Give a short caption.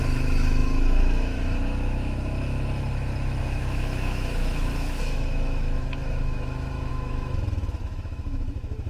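ATV engine running steadily as the quad rides a muddy dirt trail.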